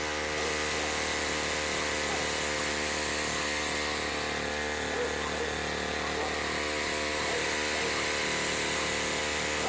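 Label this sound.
outboard motor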